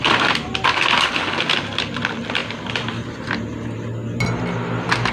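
Dried goji berries dropped by hand into glass bottles, a quick run of small clicks and clinks against the glass with some rustling of the plastic packet, thinning out after about three seconds. A low steady hum comes in near the end.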